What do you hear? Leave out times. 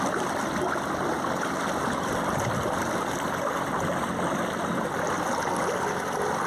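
Steady rush and splash of water churned up by an electric trolling motor's propeller and streaming past the stern of an inflatable boat moving at speed. There is no engine note, only an even wash of water.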